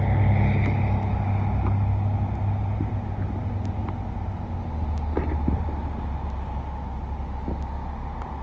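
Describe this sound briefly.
A loud truck engine passing by.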